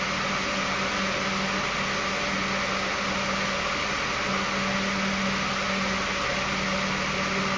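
Steady electric fan hum with an even hiss and a constant low tone, unchanging throughout.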